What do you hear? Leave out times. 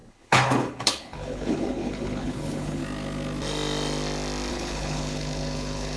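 A portafilter clunks a few times as it locks into a Sage espresso machine.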